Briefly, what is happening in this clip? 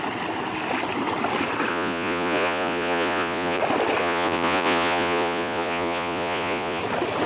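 Floodwater rushing fast over an embankment road and spilling into flooded paddy fields: a steady, loud rushing.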